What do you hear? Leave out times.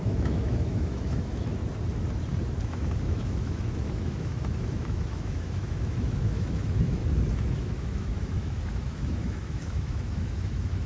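Thunder rumbling low and long.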